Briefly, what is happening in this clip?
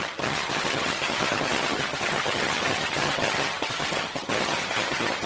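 A Standard Fireworks 3000-shot firecracker string (wala) going off in one unbroken, rapid rattle of small bangs. It starts all at once and keeps up without pause.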